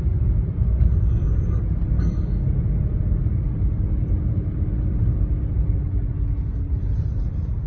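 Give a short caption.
Vehicle driving on a snow-packed gravel road, heard from inside the cab: a steady low rumble of engine and tyres, with the engine note rising and easing a little now and then and a few light clicks.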